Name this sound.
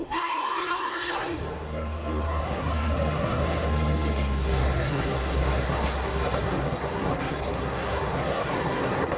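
passenger train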